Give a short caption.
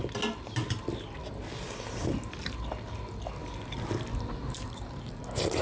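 Close-up mukbang eating sounds: wet chewing, lip smacks and mouth clicks of two people eating rice and curry by hand, with fingers squishing and mixing rice on metal plates.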